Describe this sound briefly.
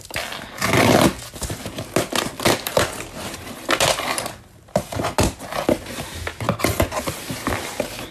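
Scissors cutting packing tape on a cardboard shipping box, with tape tearing and cardboard rustling, scraping and knocking as the flaps are pulled open.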